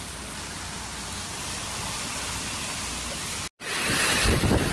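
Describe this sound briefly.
Storm wind from Hurricane Maria, a steady rushing noise.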